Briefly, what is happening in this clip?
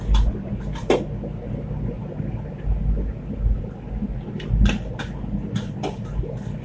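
Metal ladle clinking and scraping irregularly against a large aluminium karahi as food is stirred, over a steady low rumble.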